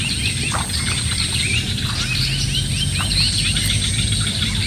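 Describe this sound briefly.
Outdoor ambience: birds chirping over and over with quick repeated calls, a steady high insect whine, and a steady low hum underneath, with now and then a soft knock.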